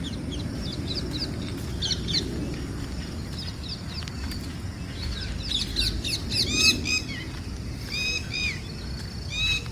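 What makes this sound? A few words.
bird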